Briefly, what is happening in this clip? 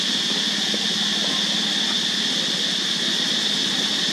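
A loud, steady, high-pitched insect drone, unchanging, with no pulses or breaks.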